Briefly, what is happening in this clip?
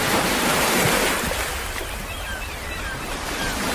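Ocean surf.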